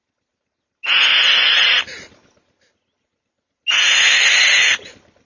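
Two harsh, rasping screeches of a black-shouldered kite, each about a second long and about three seconds apart, each breaking off sharply with a short fading tail.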